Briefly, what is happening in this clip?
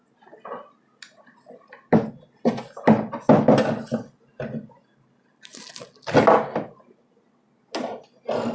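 Plastic parts of a Pureit Marvella RO water purifier being handled: the membrane housing, filter cartridges and tubing knocking and clicking together in irregular clusters, with short pauses between.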